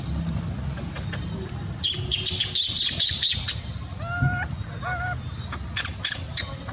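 Animal calls: clusters of sharp, high squawking calls about one and a half seconds in and again near the end, with two short calls between them that rise and then hold. A steady low hum runs underneath.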